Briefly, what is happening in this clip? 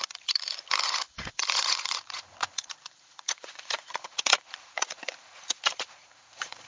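Steel roller rocker arm and adjustable pushrod clicking and clattering against each other and the aluminum cylinder head as they are taken off, adjusted by hand and refitted.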